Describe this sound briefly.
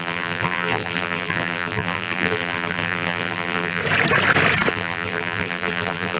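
Recorded rain falling, a steady, even hiss with no change or break.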